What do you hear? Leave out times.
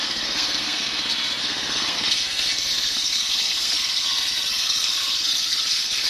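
Single-cylinder stationary diesel engine running steadily, belt-driving a large circular saw blade that rips a plank off a coconut-wood log, with a constant high whine from the blade over the engine's hum.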